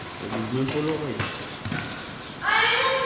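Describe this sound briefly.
Ponies walking on the sand of an indoor riding arena, with people's voices.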